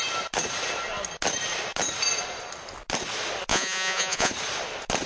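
Rapid semi-automatic gunfire from a long gun: about eight shots, spaced roughly half a second to a second apart. Between the shots come short metallic rings, typical of steel targets being hit.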